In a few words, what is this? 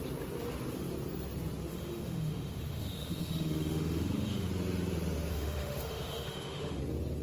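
vehicle engine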